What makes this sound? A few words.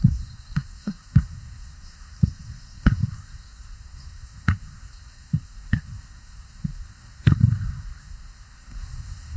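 football kick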